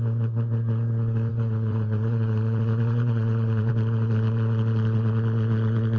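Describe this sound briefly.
Twin pulse jet engines on a riding lawn mower running with a loud, steady low drone on one even pitch with overtones.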